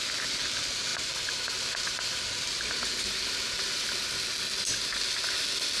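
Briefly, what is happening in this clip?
Eggs frying in a pan under a mesh splatter screen: a steady sizzle.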